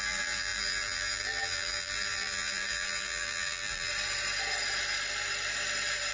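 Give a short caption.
Pinnacle bench grinder running with a steel baler knotter part pressed against its wheel.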